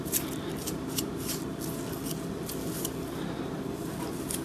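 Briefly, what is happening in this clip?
Fingernails and a rat-tail comb scratching and scraping at a flaky, scaly scalp: faint, quick, crisp scratches in irregular runs, over a low steady hum.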